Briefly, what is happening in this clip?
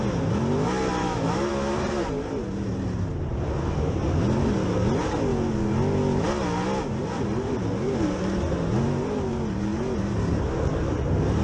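Dirt super late model race car's V8 engine heard from inside the cockpit at racing speed, its pitch rising and falling again and again as the driver goes off and back on the throttle through the turns.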